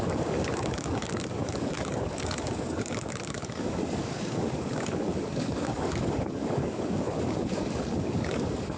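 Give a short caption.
Steady rumble of a ride along a road, the wind and vehicle noise heavy on the microphone, with a few short sharp clicks and rattles scattered through.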